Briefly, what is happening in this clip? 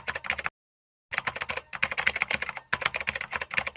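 Rapid typing on a computer keyboard, a dense run of key clicks in three long stretches with brief pauses between them.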